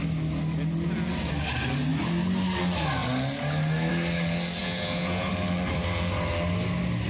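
Opel Manta A 1900's 1.9-litre four-cylinder engine revving hard as the car drifts, with its tyres squealing and skidding on the asphalt. The revs dip and climb back about three seconds in.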